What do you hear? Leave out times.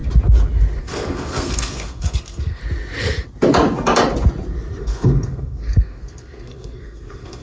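Irregular knocks, thumps and clatter from hands-on work on a wooden-framed rabbit cage sheathed in corrugated metal and wire mesh.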